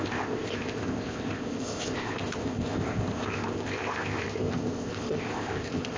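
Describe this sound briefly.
Small boat's outboard motor running with a steady hum, with a few sharp knocks on the hull or gear.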